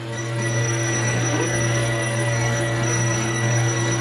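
Fluke 88V multimeter's continuity beeper sounding a steady high-pitched tone once the leads make contact across a jumper wire: continuity, with the meter reading 0.3 ohm. A loud steady low hum and hiss sound along with it.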